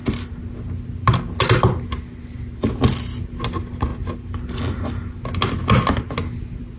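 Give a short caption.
Small plastic LEGO pieces clicking and tapping in an irregular run as round 1x1 tiles are picked from a loose pile and pressed onto the studs of a LEGO Art panel, over a faint steady hum.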